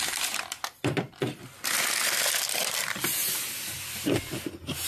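Packing paper rustling and crinkling as wrapped items are handled and unwrapped, with a couple of light knocks of objects being set down, about half a second in and again past the middle.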